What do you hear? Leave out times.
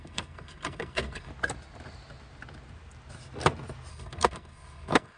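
Plastic dashboard trim of a 2013 Toyota RAV4 clicking and knocking as hands press and tap along it to test for the dash rattle, now partly damped by anti-rattle foam tape wedged in behind the trim. There are many light clicks.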